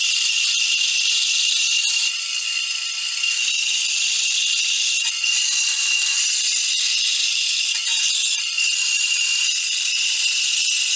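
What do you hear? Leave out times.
Metal-cutting bandsaw blade cutting through 1/8-inch mild steel flat bar: a steady hissing grind with a constant high whine.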